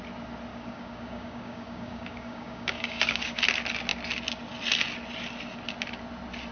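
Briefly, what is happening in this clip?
Small metallic clicks and taps of a fishing hook and wire being handled on a tabletop while a soft plastic bait is rigged. They come in a few short clusters, over a steady low hum.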